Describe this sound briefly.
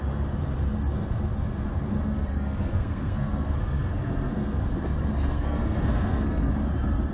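Tank cars of a freight train rolling past close by: a steady heavy rumble and clatter of steel wheels on rail.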